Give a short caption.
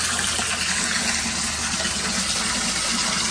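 Garden hose spraying water into a pond liner to fill it, splashing into shallow water with a low hum underneath.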